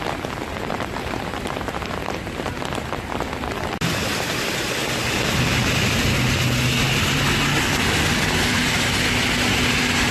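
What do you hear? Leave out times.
Heavy rain pattering densely on a flooded street.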